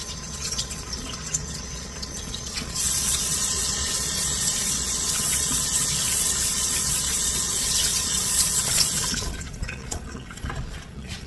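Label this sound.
faucet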